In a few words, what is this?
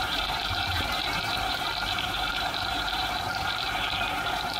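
water heating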